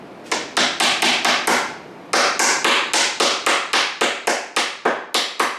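Claw hammer tapping a brass table alignment pin into the edge of a walnut tabletop: a quick run of about six light taps, a short pause, then a steady run of about four taps a second.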